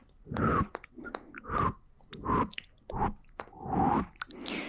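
Close-miked ASMR mouth sounds: wet clicks and smacks, with breathy swells about once a second.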